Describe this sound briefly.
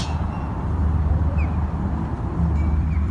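Outdoor background between pitches.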